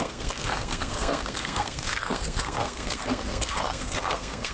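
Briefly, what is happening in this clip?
Packed freezer frost scraped and crunched close to the microphone: a dense, continuous run of crackles and scratches.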